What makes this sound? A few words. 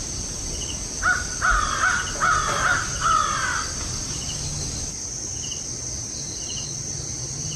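power drill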